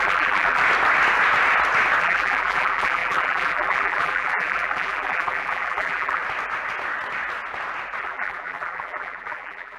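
Audience applauding, the dense clapping steadily thinning out and fading away toward the end.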